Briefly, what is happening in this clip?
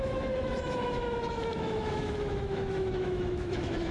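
Heavy tipper truck passing close and pulling away ahead, its engine drone falling slowly and steadily in pitch, over a rumble of wind and road noise on the moving bicycle's camera.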